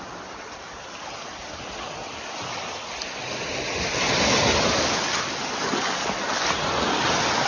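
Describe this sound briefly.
Small waves washing up a sandy beach and drawing back.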